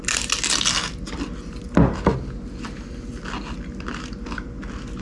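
Tortilla chips loaded with ceviche bitten and chewed, a dense crunch in the first second, then fainter chewing. A single sharp knock about two seconds in is the loudest sound.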